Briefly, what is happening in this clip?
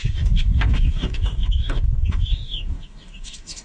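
Chickens clucking, with many short high chirps throughout.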